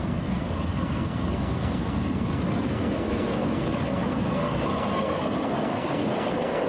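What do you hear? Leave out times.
Parcel train of green KAI Cargo wagons passing close by, its wheels running loudly and steadily on the rails.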